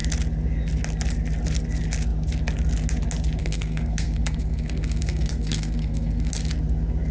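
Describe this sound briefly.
Budgerigars pecking and husking seed from a palm: a steady run of small dry clicks and crackles, over a low steady hum.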